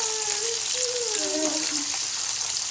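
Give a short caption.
Coated tilapia pieces deep-frying in hot oil in an electric skillet: a steady sizzle of bubbling oil.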